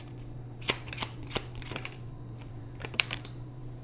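Tarot cards being shuffled and handled, with a few crisp snaps of card about a second in and again near three seconds, over a steady low hum.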